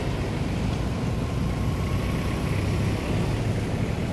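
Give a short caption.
Steady low rumble with a faint hum.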